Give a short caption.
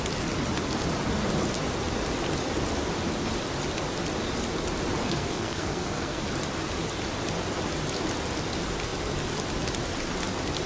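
Steady rain falling.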